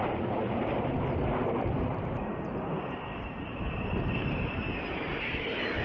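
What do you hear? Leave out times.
Fighter jet engines. A Eurofighter Typhoon roars on its takeoff run.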